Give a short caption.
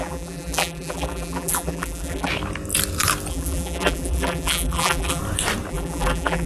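Close-up chewing and crunching of food during a meal.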